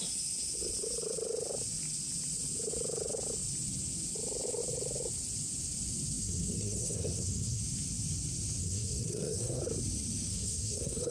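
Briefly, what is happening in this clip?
A cat purring close up while it is stroked.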